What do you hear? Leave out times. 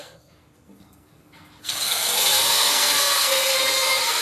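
An electric power tool running under load, its whine wavering slightly in pitch.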